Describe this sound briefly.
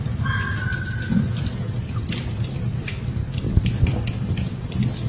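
Kitchen faucet running, the stream splashing over cupped hands and pattering into a stainless steel sink.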